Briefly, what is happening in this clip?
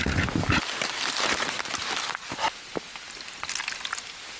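Packed snow crunching and scraping as a small metal cook pot is pushed and scooped into it, with handling clicks.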